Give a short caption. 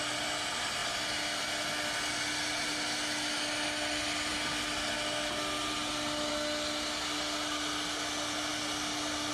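CNC wood router's spindle running steadily as it cuts wood, a constant whine over a high hiss.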